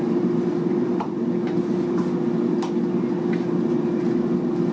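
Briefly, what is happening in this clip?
A kitchen appliance fan runs with a steady hum under the sizzle of mixed vegetables frying in a pan, and a utensil clicks lightly a few times.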